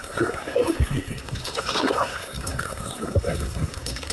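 Kayak paddle strokes on an inflatable kayak: the blades dip and splash in the water with soft irregular knocks about once a second and water dripping in between.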